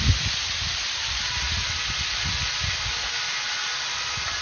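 Garden fountain spraying water: a steady, even hiss of falling spray.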